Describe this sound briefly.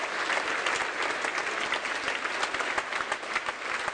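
Audience and cast applauding steadily: a dense, continuous sound of many hands clapping, at an even level.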